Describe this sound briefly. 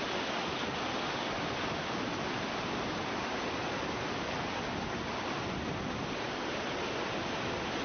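Stream water pouring over a low concrete weir and rushing through a rocky channel below: a loud, steady rush.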